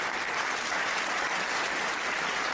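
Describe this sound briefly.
Studio audience applauding: dense, steady clapping from many hands.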